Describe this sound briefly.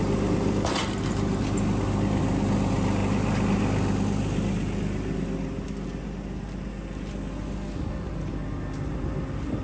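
Dynapac SD2500CS asphalt paver's diesel engine running steadily.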